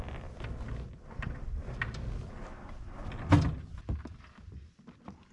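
A crab trap line being hauled in hand over hand over the side of an inflatable dinghy: a low rumble with small knocks and clicks of rope and hands on the boat, and one loud thump a little before three and a half seconds in. It goes much quieter about four and a half seconds in as the trap's bridle reaches the surface.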